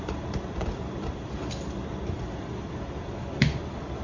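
A hand striking a plastic toy football on a tiled floor: one short, sharp smack a little past three and a half seconds in, with a few faint taps before it, over a steady low background hum.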